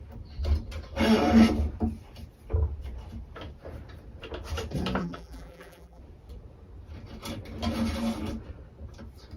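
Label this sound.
racket string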